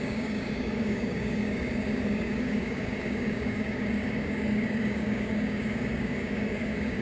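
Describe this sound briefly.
TIG welding arc on 316 stainless steel, a steady hiss over a low hum, as filler wire is pushed in to fill a drilled hole.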